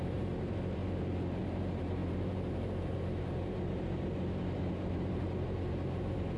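Steady drone of a Zenith CH 750 Cruzer light aircraft's engine and propeller in cruise flight, heard from inside the cabin. Near the end it shifts abruptly to a quieter, hissier drone.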